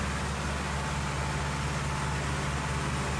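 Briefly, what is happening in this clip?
A Kongskilde pneumatic grain suction blower and the Deutz-Fahr tractor powering it run together as a loud, steady machine drone with a held hum and fan whine.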